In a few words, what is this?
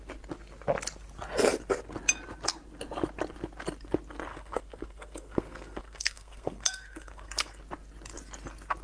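eating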